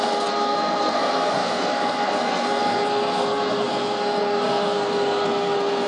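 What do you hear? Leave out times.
Hovercraft rescue boat running at speed, its engine and air propeller making a loud, steady drone with a constant hum that stays level throughout.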